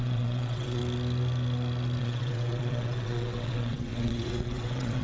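An engine running steadily: a constant low hum.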